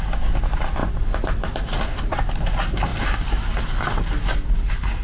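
Page of a large picture book being turned by hand: paper rustling and crinkling with many light clicks.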